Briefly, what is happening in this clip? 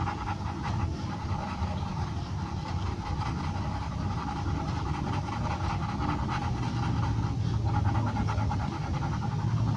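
Graphite pencil scratching on drawing paper in quick, short shading strokes, a dense run of fine scratches.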